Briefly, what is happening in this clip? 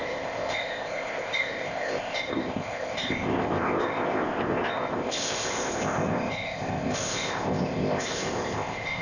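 Lead diesel locomotives of a CSX freight train rumbling steadily past at low speed, their engines droning with a low hum, with several short hisses of noise along the way.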